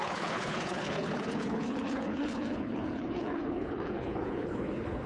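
Panavia Tornado's twin RB199 turbofans in a low fly-by: a loud, steady jet roar whose pitch slides as it passes, with the afterburners lit as it climbs away.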